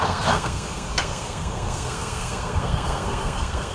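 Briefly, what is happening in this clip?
Oxy-acetylene cutting torch flame hissing steadily as it heats a broken bolt in cast iron.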